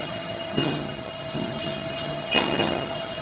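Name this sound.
motorcycle horn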